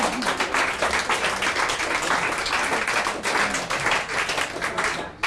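Audience applauding, thinning out to a few last claps near the end.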